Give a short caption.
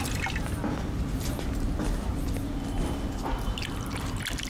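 Water poured from a mug over a rooftop edge, faint dripping and splashing with a low steady background.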